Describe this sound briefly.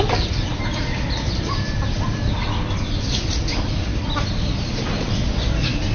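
Red junglefowl clucking faintly.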